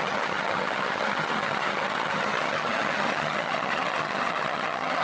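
Mountain stream rushing and cascading over rocks, a steady rush of water that grows a little louder near the end.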